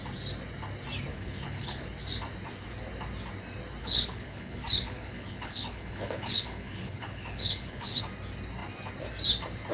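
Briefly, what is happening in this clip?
Sharpie fine-point marker squeaking against an inflated balloon as letters are inked in.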